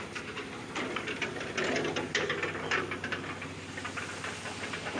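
An engine running steadily, with bursts of hissing noise, loudest around two to three seconds in.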